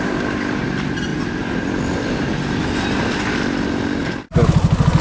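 Motorcycle engine running at a steady speed while riding, under road and wind noise. About four and a half seconds in, the sound cuts out briefly and returns as a louder, evenly pulsing engine beat.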